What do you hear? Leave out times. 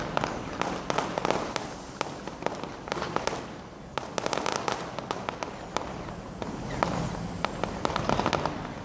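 A fireworks display firing continuously: rapid, irregular runs of sharp bangs and crackles from white strobing star effects.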